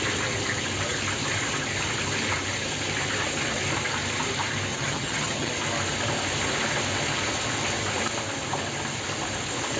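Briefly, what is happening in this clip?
Pieces of fish deep-frying in a large kazan of hot oil: a loud, steady sizzle with dense crackling as the oil foams up around them.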